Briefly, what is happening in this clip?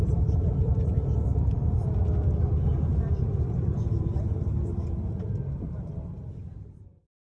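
Crowd of passengers talking over one another as they push to board a city bus, with street noise.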